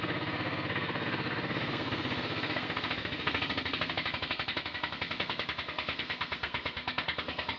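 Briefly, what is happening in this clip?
Engine of a jeep-mounted mobile sawmill running steadily with a rapid, even knocking beat.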